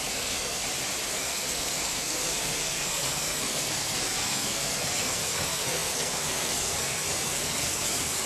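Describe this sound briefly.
Steady rush of water falling down a waterfall's thin cascades over a rock face.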